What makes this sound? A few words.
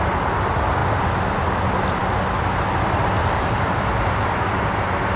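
engine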